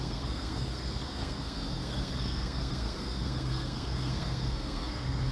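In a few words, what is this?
hum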